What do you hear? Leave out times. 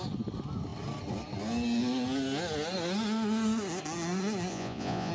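Several 65cc two-stroke motocross bikes revving, their engine notes rising and falling as the riders work the throttle, with two or more bikes overlapping at once.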